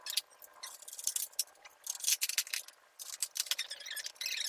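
Rustling, scraping and rattling handling noise as a white diffuser cover is worked onto the face of an 18-inch ring light, in quick, irregular scratchy spurts.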